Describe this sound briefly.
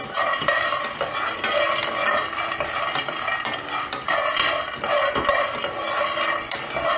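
Peanuts being dry-roasted in a metal pot and stirred with a wooden spoon: the nuts rattle and click against the pot and spoon, a dense run of small ticks with the pot ringing faintly under them.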